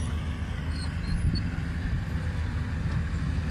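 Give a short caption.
A steady low engine rumble.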